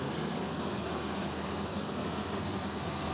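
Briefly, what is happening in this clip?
Aluminum seine skiff's engine running hard and steady under heavy load as the boat pulls against a tow line made fast to a piling, with the propeller wash churning the water. A steady high whine sits over the engine noise.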